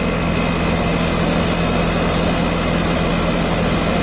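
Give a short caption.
Heat pump outdoor unit running steadily, its compressor and condenser fan humming, working again on new start and run capacitors.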